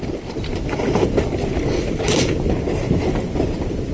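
Several people's footsteps crunching and shuffling over concrete rubble and grit, with small knocks of gear. About two seconds in there is one sharp crack, the loudest sound.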